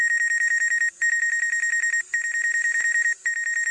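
DJI Mavic Pro flight-app warning alarm: very fast, high-pitched beeping at about fourteen beeps a second, in runs of about a second with brief gaps between them. It signals that obstacle avoidance has been switched off.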